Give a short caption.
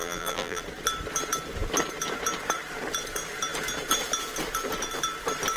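A small bell jingling almost without pause over the rattle and knocks of a fat bike riding down a rough dirt trail.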